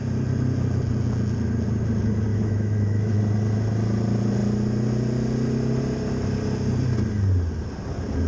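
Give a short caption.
Honda CB500 parallel-twin engine heard onboard.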